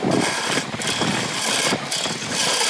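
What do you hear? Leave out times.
Hand turning tool cutting into a wooden vase blank spinning on a wood lathe: a hissing, scraping cut in repeated passes, broken by many short gaps.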